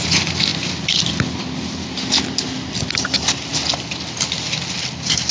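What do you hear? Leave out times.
Monkeys moving about and handling things.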